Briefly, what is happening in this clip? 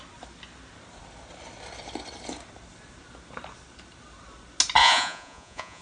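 Eating sounds from a cup of Korean instant ramen.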